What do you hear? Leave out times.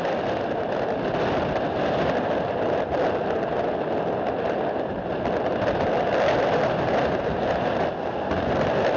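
Strong gusty wind buffeting the microphone: a loud, steady rush broken by frequent crackles, in a 40-knot crosswind.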